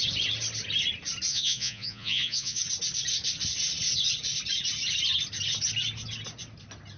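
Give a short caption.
Many small birds chirping and twittering continuously in a dense chorus.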